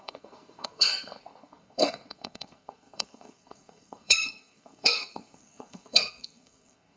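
Micro mini piglet squealing in five short, high calls about a second apart, one of them lower and grunt-like, with light clicks in between.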